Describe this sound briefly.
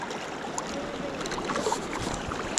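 Steady rush of the river current.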